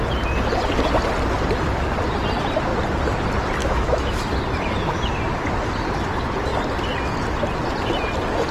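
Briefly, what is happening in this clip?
Fast water of a rocky mountain trout stream rushing steadily, with scattered small splashes and gurgles.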